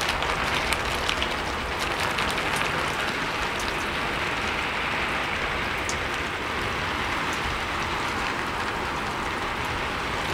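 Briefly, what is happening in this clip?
Calm, steady rain ambience, soft and even, with faint scattered drop ticks.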